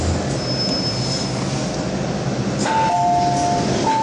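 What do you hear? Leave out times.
MTR Island Line M-Train running into a station, a steady rumble with short high squeals from the wheels or brakes.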